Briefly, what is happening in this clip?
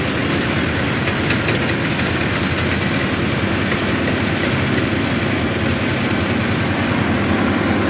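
Arjun Novo 755 tractor's diesel engine running steadily under load, driving a rear-mounted rotavator that churns through soil and stubble.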